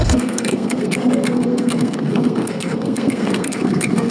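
Light, irregular metallic clicks and scrapes of pliers working a worn front brake pad out of a Chevy Silverado's brake caliper.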